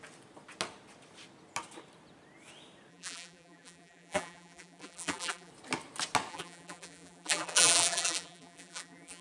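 Basketball dribbled on a concrete driveway: scattered sharp, irregularly spaced bounces, with faint sneaker squeaks. Near the end comes a louder noisy rush about a second long.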